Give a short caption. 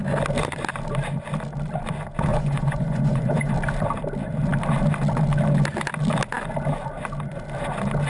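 Off-road motorcycle engine running on a rough dirt trail, swelling and easing with the throttle, with scattered knocks from the bumpy ground.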